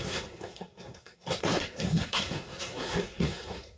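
Scissors cutting through packing tape and cardboard on a large box, giving irregular scrapes, rips and short squeaks.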